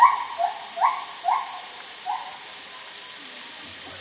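A quick run of about six short, loud calls in the first two seconds, each sliding sharply up and then holding. They sit over a steady high, hiss-like drone of summer cicadas.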